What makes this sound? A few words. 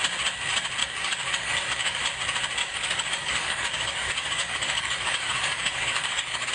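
metal lathe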